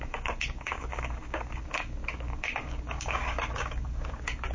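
Irregular small clicks and crinkles of Beyblade parts and their plastic packaging being handled.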